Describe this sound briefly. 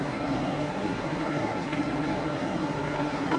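A steady electrical hum with a few faint steady tones: room tone while the data terminal boots.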